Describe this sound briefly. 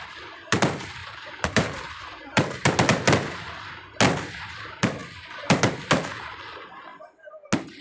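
Daytime fireworks.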